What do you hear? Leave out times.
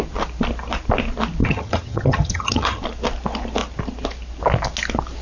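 A person eating strawberry cream desserts, a small pastry tart among them: bites and chewing, with many small sharp crisp clicks throughout.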